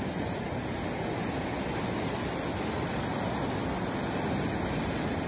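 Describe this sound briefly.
Baltic Sea surf breaking and washing onto a sandy beach, a steady rushing hiss of waves.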